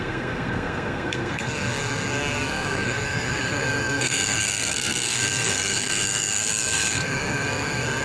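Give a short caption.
Ultrasonic probes driven by a function generator.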